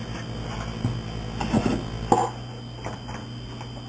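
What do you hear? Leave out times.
Needle-nose pliers and straight pins being worked through a CA hinge on an RC aircraft's control surface: a few light, scattered clicks and taps over a steady low hum.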